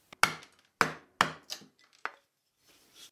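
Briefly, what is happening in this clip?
Hammer blows on a wooden-handled chisel chopping the waste out between saw kerfs in a plywood strip. Sharp knocks come in quick bursts of three to six, with short pauses between bursts.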